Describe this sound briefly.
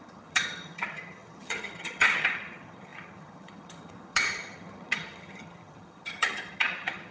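Sharp metallic clinks and pings, each ringing briefly, from the steel spokes of a bicycle wheel as they are handled by hand during truing.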